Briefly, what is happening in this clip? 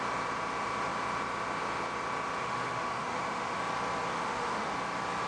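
Old circular sawmill running steadily with no log in the cut: a constant machine drone with a steady high whine on top.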